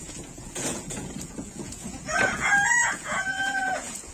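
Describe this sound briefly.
Goats jostling through a wooden barn pen, with knocks and clatters against the boards and a few short bleats.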